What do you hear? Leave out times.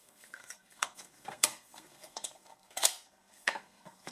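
Paper trimmer cutting cardstock.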